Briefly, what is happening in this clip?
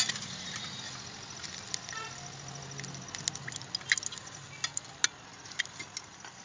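Samosas deep-frying in hot oil in a metal kadhai, a steady sizzle over a low hum.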